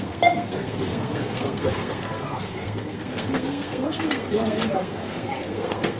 Recordist: Saso Puckovski
Description: Close to the supermarket entrance. People in line talking, scanning sounds and groceries being bagged. Recorded with ZOOM H2N Handy Recorder.